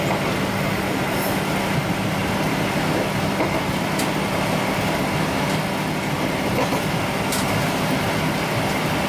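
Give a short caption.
Taiwan Railways DR2700 diesel multiple unit running at speed: a steady drone of the diesel engine under wheel-and-rail noise, with a few sharp clicks, heard from the driving cab.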